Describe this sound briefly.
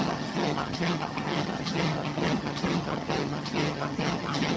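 Steam locomotive, a GWR Manor-class 4-6-0, working hard as it pulls away: sharp exhaust beats over a steady steam hiss, the beats coming faster and closer together as the train gathers speed.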